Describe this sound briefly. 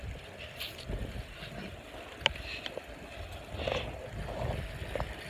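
Wind buffeting a hand-held phone's microphone during a bicycle ride, a gusty low rumble, with scattered small clicks and knocks from handling the phone and the moving bike.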